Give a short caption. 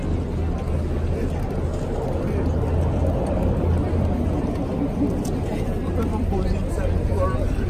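Outdoor street crowd: many people chatting indistinctly around and ahead, over a steady low rumble.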